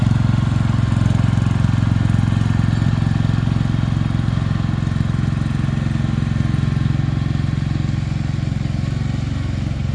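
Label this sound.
garden tractor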